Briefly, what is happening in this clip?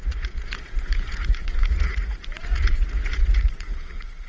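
Skis hissing through soft snow while wind buffets the action camera's microphone in gusty low rumbles, with scattered small clicks and knocks from the skis and camera mount.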